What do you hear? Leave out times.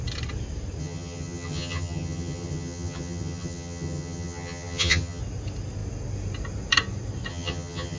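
Socket ratchet and metal tools clicking and clinking in short, irregular strikes as the nuts holding the rear axle are tightened by hand, over a steady low hum.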